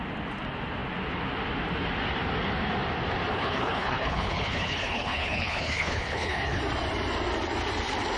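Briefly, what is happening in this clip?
Jet engines of a swing-wing bomber running on its landing roll.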